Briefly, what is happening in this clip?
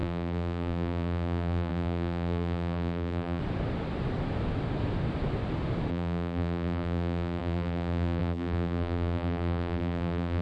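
Steady rushing outdoor noise, even throughout, with no distinct events.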